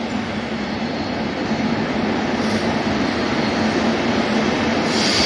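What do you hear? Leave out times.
Electric locomotive hauling coaches approaching through a station. The rumble of the train grows steadily louder.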